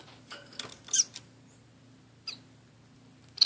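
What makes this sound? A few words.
finch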